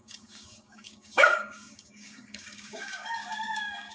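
A dog barks once, sharply, about one and a half seconds in. About a second later a rooster starts a long crow that is still going at the end.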